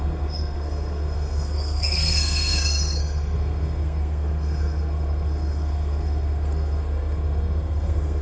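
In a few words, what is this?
diesel railcar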